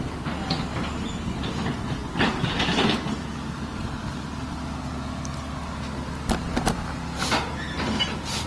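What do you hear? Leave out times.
Diesel engine of an XCMG excavator running steadily under load while it digs and clears brush, with irregular sharp cracks and metallic clanks throughout.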